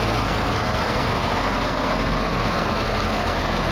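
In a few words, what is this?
truck engine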